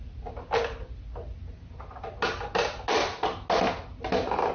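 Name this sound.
ring light filter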